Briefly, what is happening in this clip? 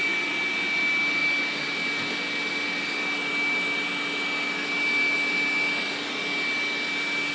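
Dreametech D10 Plus robot vacuum running as it cleans a hard floor.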